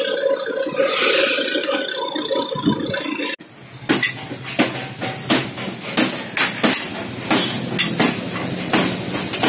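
A motorbike engine running while riding, then, after an abrupt cut, repeated sharp metallic clanks of hammer blows on metal, roughly two a second.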